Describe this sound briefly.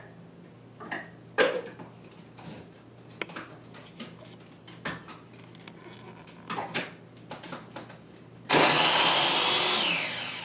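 Small food processor mincing peeled ginger root.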